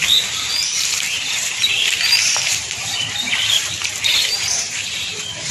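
Birds chirping over and over in short, curving calls, with the brushing and crackle of rice plants and grass as someone wades through them.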